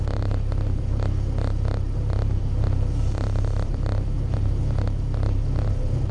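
Small diesel switcher locomotive's engine running steadily under way, a low rumble heard close to its exhaust stack, with irregular clicks and knocks from the moving locomotive.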